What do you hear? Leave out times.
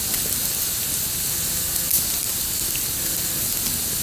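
Wood campfire burning.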